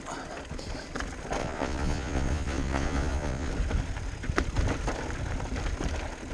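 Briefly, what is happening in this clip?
Commencal Meta Power electric mountain bike ridden over a trail: wind rumbling on the microphone, with a steady stream of clicks and rattles from the tyres and bike over rough ground, and a faint steady hum.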